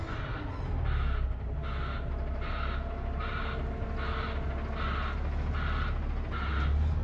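A vehicle reversing alarm beeping steadily, about three beeps every two seconds, over the low running of a truck's diesel engine.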